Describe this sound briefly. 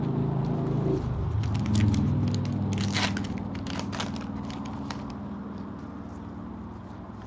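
Wrapper of a baseball card pack crinkling and tearing open.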